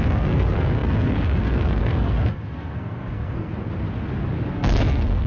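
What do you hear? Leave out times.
Rocket launch roar, a dense low rumble.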